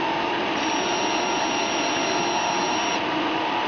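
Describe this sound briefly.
A string of light clicks and knocks.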